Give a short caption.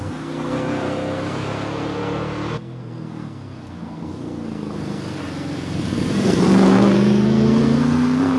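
Holden VH Commodore SS Group 3 V8 rally car accelerating hard past the roadside.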